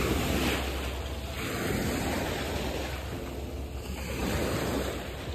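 Small waves washing and swirling over rocks at the water's edge, swelling and easing a few times, with wind rumbling on the microphone.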